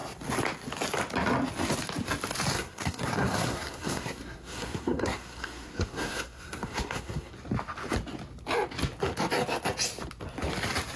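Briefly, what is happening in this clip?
Cardboard box wrapped in packing tape and plastic film being cut with a folding knife and torn open by hand: irregular crackling, scraping and ripping of tape, film and cardboard.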